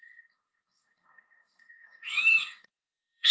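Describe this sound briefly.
Great kiskadee calling.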